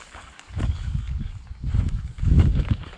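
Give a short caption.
Footsteps through weeds and gravel across overgrown rail tracks, with scattered light crunches.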